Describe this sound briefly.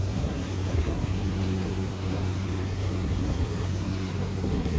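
Pontoon boat's outboard motor running steadily under way, a low steady hum, with wind buffeting the microphone and water rushing past the boat.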